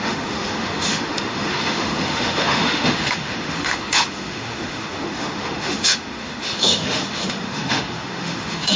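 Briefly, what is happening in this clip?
Steel bricklaying trowel clinking and scraping against mortar and bricks while bricks are laid.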